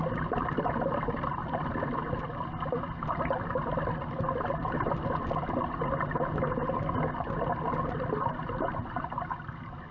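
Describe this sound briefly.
Swimming-pool water heard underwater.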